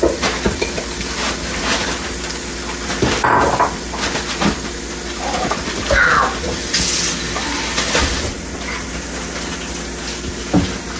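A spoon clinking, knocking and scraping against a bowl while ground egusi seed is stirred into a paste. There are scattered clinks, a louder knock about three seconds in and a brief hiss past the middle.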